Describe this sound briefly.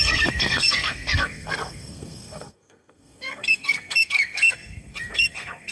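Grey francolins calling.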